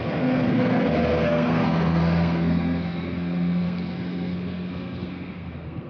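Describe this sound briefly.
A motor vehicle's engine passing by, a low steady hum with a rush of noise.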